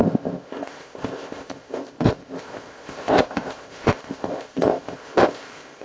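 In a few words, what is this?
pneumatic stapler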